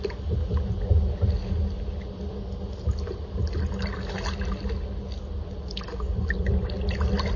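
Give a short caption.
Kayak paddling.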